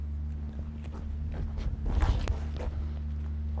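A disc golf drive: footsteps of the run-up scuff across a gravel tee pad, most of them between about one and a half and two and a half seconds in, ending in a sharp snap at the throw. A steady low hum lies underneath.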